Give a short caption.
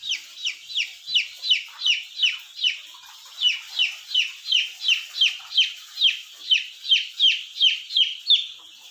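12-day-old Australorp chick peeping loudly and insistently.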